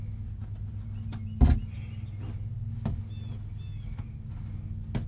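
Hand and paper towel knocking a few times against the metal walls of a bait tank while wiping its inside clean with alcohol, the loudest knock a little under two seconds in, over a steady low hum.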